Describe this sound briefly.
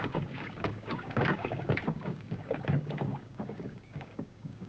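Irregular splashing and slapping of water and herring on a fishing boat's deck, a dense run of short, uneven wet cracks.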